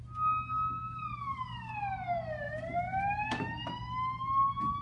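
A siren-like whistling tone holds, then slides down about an octave and glides back up to hold again. Two sharp knocks come about a second apart as it rises.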